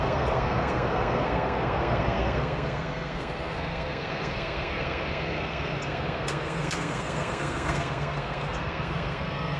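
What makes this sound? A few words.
airplane engine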